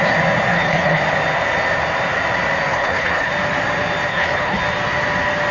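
Model freight train running steadily along the track: an even rolling hum with a few constant whining tones.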